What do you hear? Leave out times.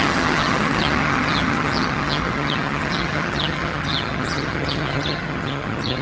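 Small birds chirping in many short, high chirps over a steady background rush of outdoor noise.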